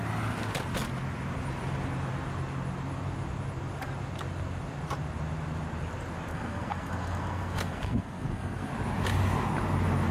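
Vehicle engine idling with a steady low hum, with a few light clicks and knocks over it.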